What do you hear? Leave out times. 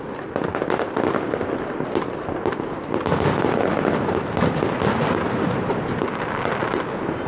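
Fireworks display.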